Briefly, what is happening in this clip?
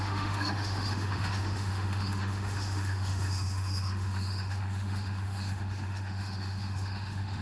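Komatsu crawler bulldozer's diesel engine running steadily as it pushes soil.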